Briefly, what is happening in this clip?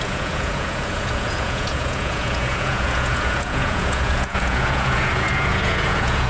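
Hot oil bubbling and sizzling as skewered fishballs deep-fry in a stainless steel pot, over a low steady rumble. A few sharp clicks cut through.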